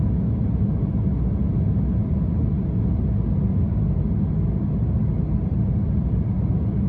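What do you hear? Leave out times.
Steady cabin roar of an Embraer E175 jet in flight during the climb: a deep, even noise of the GE CF34 turbofans and the airflow past the fuselage, with a faint steady whine held underneath.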